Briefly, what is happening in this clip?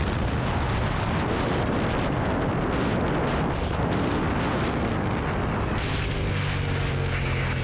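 Heavy wind noise buffeting the microphone over a 2020 Yamaha MT-07's 689 cc parallel-twin engine at riding speed.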